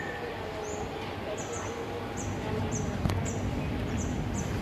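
A run of short, high chirps, about two a second, from a small bird, over a steady low hum of outdoor background noise.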